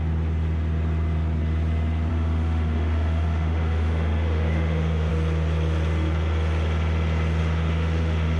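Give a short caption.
Compact loader tractor's diesel engine running steadily at raised revs.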